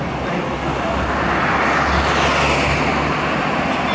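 A motor vehicle passing by: its rumble and road noise swell to a peak about two seconds in, then fade.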